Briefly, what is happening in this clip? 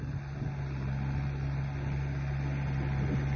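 Farm tractor's diesel engine running steadily under load as it drags cage wheels and a tiller through flooded paddy mud, a low, even drone that holds one pitch.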